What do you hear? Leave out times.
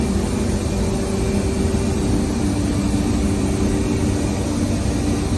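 Steady drone of industrial machinery running in a factory hall.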